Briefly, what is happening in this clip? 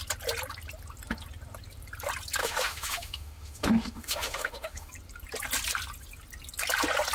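Water splashing and trickling in irregular bursts, with a few dull knocks.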